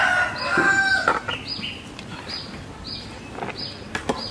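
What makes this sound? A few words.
rooster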